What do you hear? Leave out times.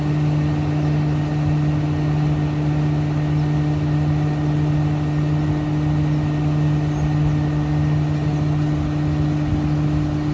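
Rear-loader garbage truck's diesel engine idling with a steady hum.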